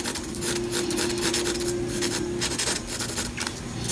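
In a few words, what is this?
pencil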